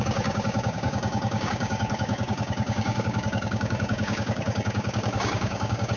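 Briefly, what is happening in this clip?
Outrigger boat's engine idling steadily with a fast, even beat.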